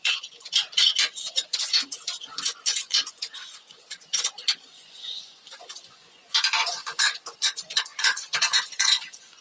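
A spanner clicking and scraping on the steel hook bolt of a wall bracket while an electric geyser is being mounted: rapid runs of metallic ticks, with a short pause around the middle.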